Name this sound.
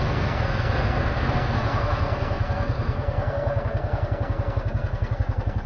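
ATV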